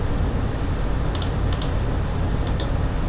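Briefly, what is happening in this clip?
A few soft computer-mouse clicks.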